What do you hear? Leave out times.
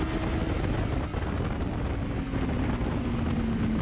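A 2019 Yamaha R6 inline-four sportbike engine running at speed on track, under heavy wind rush on the camera microphone.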